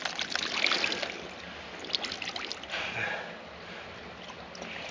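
Water trickling and dripping out of a wet mesh fish weigh sling as it hangs from a hand scale, with scattered small splashes.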